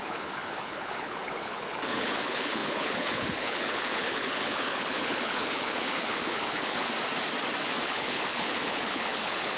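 Small jungle waterfall cascading over rocks, a steady rush of water. About two seconds in it jumps louder and brighter, heard from close to the falls.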